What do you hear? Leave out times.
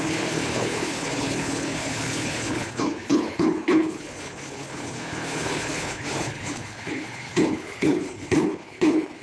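Hammering.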